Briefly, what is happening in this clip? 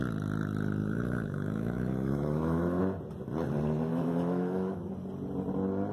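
Suzuki Bandit inline-four engine, breathing through a homemade exhaust tip made from a Coca-Cola can. It runs steadily.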